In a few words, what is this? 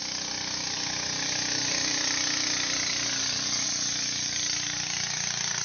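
boat engine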